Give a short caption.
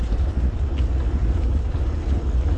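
Steady wind noise on the microphone and tyre noise from a mountain bike rolling along a paved path, with a few light clicks.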